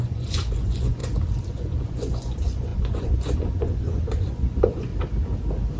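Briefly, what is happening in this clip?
Close-miked eating sounds: wet chewing, smacks and squishes of rice and chicken liver curry eaten by hand, in scattered short bursts.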